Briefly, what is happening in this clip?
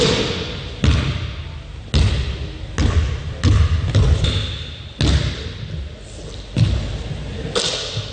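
A basketball bouncing on a hardwood gym floor, echoing in the large hall.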